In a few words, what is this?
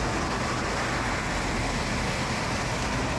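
car ambience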